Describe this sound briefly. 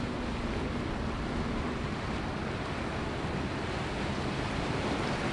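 Large motor yacht running under power: a low engine drone under the steady rush of its bow wave and wake, with wind on the microphone.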